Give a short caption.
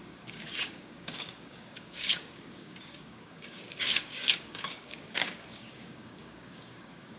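Crisp crinkling and rustling in short bursts as stiff sheets of leaf gelatine are pulled from their packet and handled.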